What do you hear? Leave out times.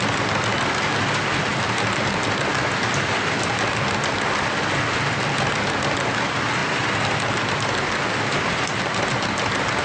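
HO-scale model tank cars rolling past on sectional track: a steady rolling clatter of small metal wheels on the rails, with fine ticking as the wheels pass over the rail joints.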